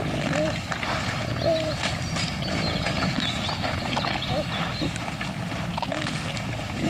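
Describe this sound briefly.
A herd of wild boar feeding: repeated grunting.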